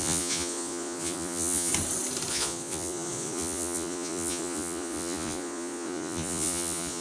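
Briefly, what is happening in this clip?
Wooden spatula stirring a wet besan, coconut and milk mixture in a pan on an induction cooktop: a steady sizzle with scattered clicks and scrapes of the spatula against the pan, over a steady low hum.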